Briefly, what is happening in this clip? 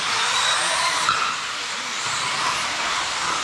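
Several 1:10 scale 4WD electric RC buggies with 13.5-turn brushless motors running laps. A dense mix of thin motor and drivetrain whines comes and goes with tyre noise on the track surface.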